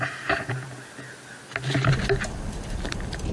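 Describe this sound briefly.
A few sharp knocks and taps as a freshly caught walleye is handled at the side of a fishing boat, over the steady hum of the boat's motor.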